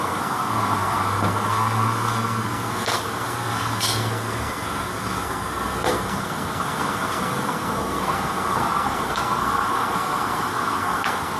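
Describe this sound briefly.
Steady room hum with a few sharp, scattered clicks.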